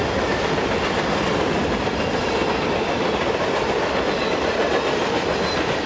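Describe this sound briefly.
A loaded freight train's cars rolling past close by: a steady, loud run of steel wheels on rail.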